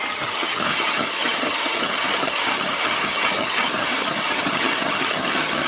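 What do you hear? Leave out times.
Electric hand mixer switched on and running at a steady speed, its beaters whirring through wet banana batter in a stainless steel bowl as an egg is beaten in.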